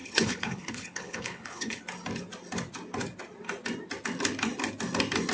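Hand-operated feed pump on a model steam boat's boiler being worked by its lever, giving rapid, irregular metallic clicks as it pumps water into the boiler.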